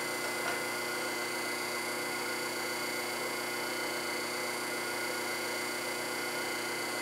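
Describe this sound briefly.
Taig benchtop metal lathe running steadily, giving a constant hum and whine at a few fixed pitches. A few light clicks come through as the tooling is handled.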